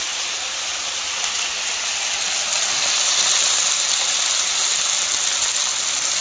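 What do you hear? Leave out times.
Food frying in hot oil in a pan.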